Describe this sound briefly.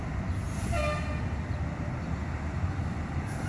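Fire engine and ladder truck diesel engines running in the firehouse bay, a steady low rumble, with several short high-pitched tones scattered through.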